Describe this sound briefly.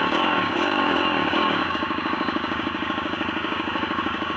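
Pit bike's small single-cylinder engine, heard close up: running with repeated short throttle blips.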